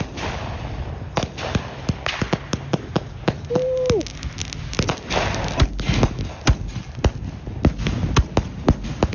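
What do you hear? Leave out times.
Fireworks fired from a rack of ground tubes, going off in a rapid, irregular string of sharp bangs.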